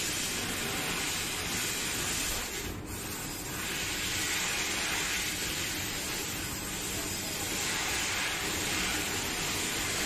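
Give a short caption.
SENFENG SF3015G fiber laser cutter cutting steel sheet: a loud, steady hiss of the cutting jet at the nozzle, swelling and easing now and then as the head cuts.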